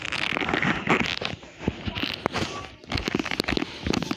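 Rustling and crackling with many irregular small knocks and clicks: handling noise close to the microphone, as something rubs and bumps against the tablet.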